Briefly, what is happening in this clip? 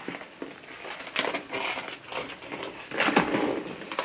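Rebecca Minkoff Love crossbody bag in quilted leather being handled and set down on a shelf: the leather rustles and the metal chain strap clinks, in scattered light clicks.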